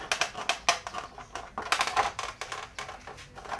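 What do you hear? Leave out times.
Plastic side fairing of a Yamaha Mio Sporty scooter clicking, snapping and rattling as it is flexed and pulled loose by hand.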